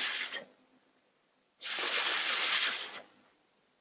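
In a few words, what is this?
human voice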